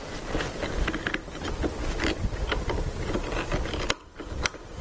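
Metal ball-joint mount being tightened by hand on an aluminium mounting plate: irregular small clicks, scrapes and rattles of metal parts being turned, briefly quieter about four seconds in.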